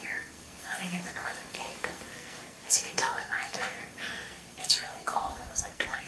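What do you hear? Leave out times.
A woman talking in a whisper, in short broken phrases with hissy consonants.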